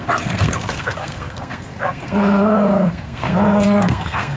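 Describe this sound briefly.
Puppies and dogs greeting.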